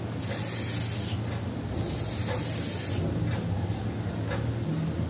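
Chalk scraping across a cement floor in a few soft strokes of about a second each, drawing the curved lines of a rangoli design.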